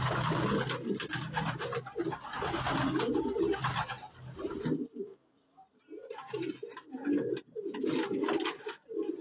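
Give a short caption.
Several racing pigeons cooing, their low coos overlapping continuously.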